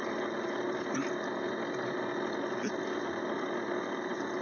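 Steady hum of a magnetic stirrer hotplate running and stirring the reaction flask, with two brief knocks about one and three seconds in.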